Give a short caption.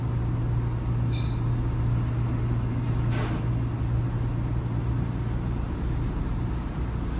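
Steady low machinery hum, an unbroken drone throughout. A few faint light taps come from a hand-held mesh sieve being tapped to dust sugar over the buns.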